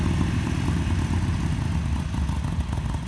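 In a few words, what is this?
motorcycle engine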